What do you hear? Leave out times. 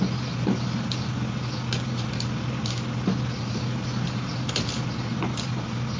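Irregular small metal clicks and taps of bolts being fitted and tightened by hand on the crankcase cover of a Honda GX110 engine, over a steady low hum.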